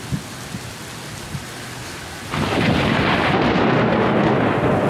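Heavy rain falling steadily, then a loud thunderclap breaks in about two seconds in and goes on rumbling.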